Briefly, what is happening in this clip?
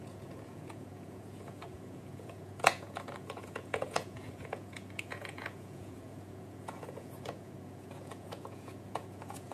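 Hands handling a plastic bazooka bubble-gun toy and its packaging.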